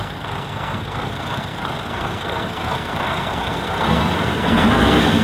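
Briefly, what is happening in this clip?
Engine of a six-wheel-drive trial truck working hard as it crawls through deep mud, revving up and down.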